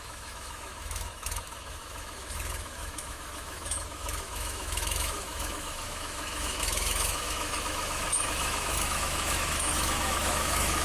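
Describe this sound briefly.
Diesel engine of a Massey Ferguson 9000 tractor, a 50 hp three-cylinder, running under load as it pulls a loaded trolley.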